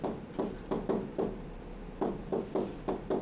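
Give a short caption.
Stylus tapping and clicking on a tablet screen while handwriting.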